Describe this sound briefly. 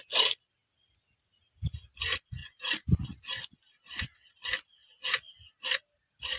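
Scales being scraped off a small bele fish (river goby) by drawing it against the upright blade of a boti.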